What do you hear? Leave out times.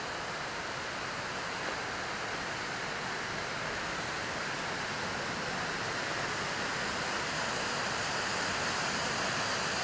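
Dismal Falls, a wide low waterfall spilling over rock ledges on Dismal Creek, rushing steadily. The sound of the water grows gradually louder as the falls are approached.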